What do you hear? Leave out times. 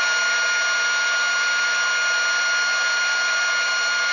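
Band saw running steadily as its blade cuts horizontal slices off a log fed on a sliding carriage.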